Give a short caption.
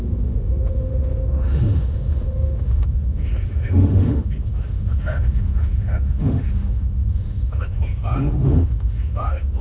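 Low engine and road rumble heard from inside a moving police car's cabin.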